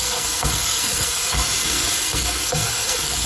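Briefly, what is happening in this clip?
Minced onion, garlic and fresh ginger sizzling in hot oil in a nonstick pan as a spatula stirs them, with irregular taps and scrapes of the spatula against the pan.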